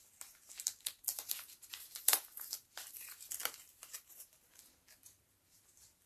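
White packaging sleeve around a shipped plant crinkling as it is handled, in a run of short crackles, the loudest about two seconds in, dying away over the last couple of seconds.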